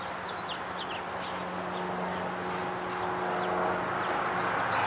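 Two dogs digging in dry, rocky dirt: paws scratching and scraping soil, growing slowly louder. Small birds chirp now and then in the background.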